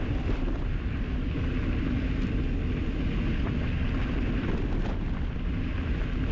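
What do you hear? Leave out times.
Gravel bicycle descending a dirt road at speed: tyres rolling over dirt and gravel, with wind buffeting the microphone and scattered clicks and rattles from the bike.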